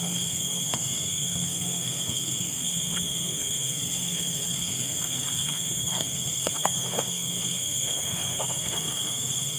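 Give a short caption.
Night insect chorus: steady high-pitched trilling in several pitch bands, over a low pulsing hum.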